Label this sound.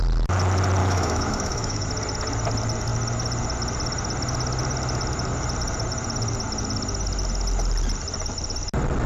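car horn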